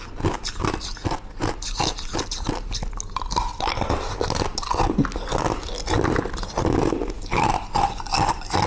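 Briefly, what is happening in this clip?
Clear ice cubes being bitten and chewed, a continuous dense crunching and crackling of ice breaking between the teeth.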